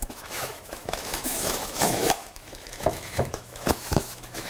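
Plastic-wrapped ceramic plates being worked out of a styrofoam packing insert: rustling and scraping of plastic film and foam, with a few light knocks.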